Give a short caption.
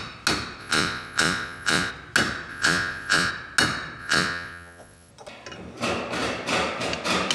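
Hammer tapping a driver to seat a new bushing in a starter motor's end housing.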